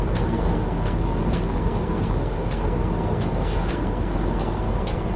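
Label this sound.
ticking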